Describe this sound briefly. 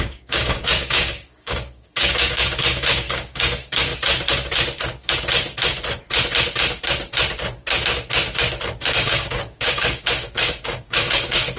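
Typing on a 1964 Smith Corona Classic manual portable typewriter: quick clattering keystrokes in runs, broken by short pauses. The machine types smoothly and is mechanically sound.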